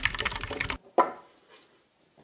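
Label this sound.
keyboard typing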